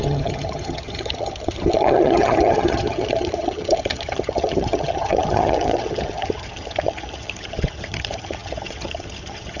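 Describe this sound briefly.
Water bubbling and sloshing around the camera.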